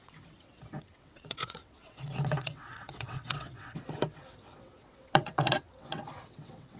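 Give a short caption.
Kitchen knife cutting murrel fish on a wooden cutting board: irregular knocks of the blade on the board with scraping and slicing between them.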